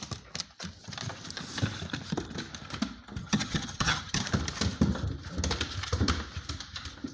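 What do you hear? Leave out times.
Puppies' paws scrabbling and patting on wooden floorboards as they play, a quick run of soft knocks and thumps that keeps up throughout.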